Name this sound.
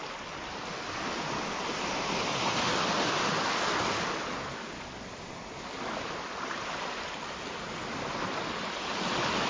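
ocean waves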